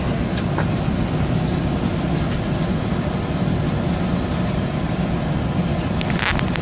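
Old fireplace blower fan running with a steady low hum, feeding air to the offset smoker's firebox under a DIY heat controller. A few sharp clicks or knocks come in quick succession near the end.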